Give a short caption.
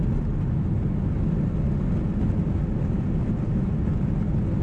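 Steady low rumble of a car driving on a paved road: road and engine noise heard from inside the cabin, unchanging throughout.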